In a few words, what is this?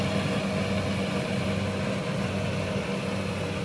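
combine harvester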